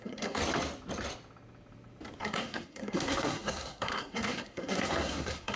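Flexco XP manual staple applicator being worked by its lever handle: metallic clicking and clacking as it sets staple fasteners in a conveyor belt and ratchets forward to the next plate. A short lull about one and a half seconds in, then a denser run of clacks.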